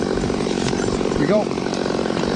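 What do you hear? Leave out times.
Chainsaw idling steadily, a constant engine drone with no revving.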